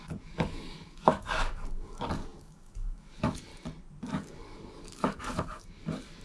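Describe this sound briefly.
Chef's knife cutting raw beef on a wooden chopping board.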